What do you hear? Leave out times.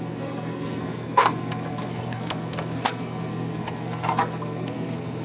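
Clicks and knocks from hands working inside an open vending machine around its coin mechanism and coin box.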